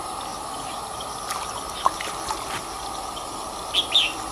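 A bird gives one short two-note call near the end, over faint, steady outdoor background noise. A few faint ticks come in the middle.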